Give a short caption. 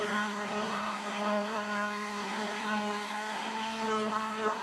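Electric square-pad palm sander running steadily against a wooden canvas frame.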